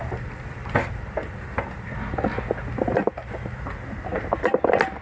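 Handling noise from a phone fitted with a clip-on lens: a scatter of sharp clicks and knocks, the loudest about three seconds in and a quick cluster near the end, over a low steady hum.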